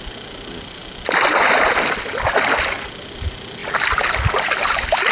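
A hooked bass splashing and thrashing at the water's surface beside the boat in two bouts of about a second and a half each, as it is reeled in to be landed.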